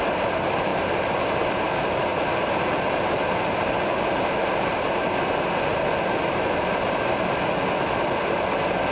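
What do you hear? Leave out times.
Turbo Otter's turboprop engine and propeller in flight, heard from inside the cabin: a steady loud drone with a thin high turbine whine that drifts slightly lower.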